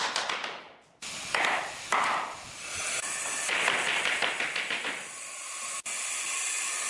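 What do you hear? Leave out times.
Laminate floor planks being fitted, with occasional sharp knocks from a hammer driving a pull bar and tapping the planks' click joints together. Stretches of loud hiss come and go throughout.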